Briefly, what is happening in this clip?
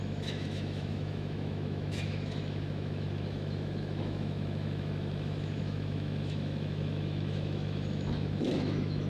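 A steady low mechanical hum of several layered pitches, like a machine or engine running without change.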